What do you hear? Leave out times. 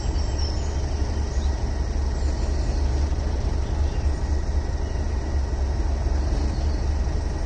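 English Electric Class 37 diesel locomotive's V12 engine idling with a steady low throb while it stands with its engineering train.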